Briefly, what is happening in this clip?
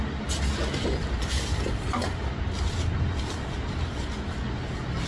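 Cardboard box being handled and plastic wrapping rustling as a car stereo head unit is lifted out, with a few short knocks, over a steady low rumble.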